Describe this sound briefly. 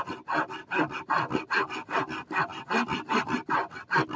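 A long knife blade drawn rapidly back and forth across a bamboo pole, cutting into it with a rasping scrape on every stroke. It stops abruptly and restarts a few times.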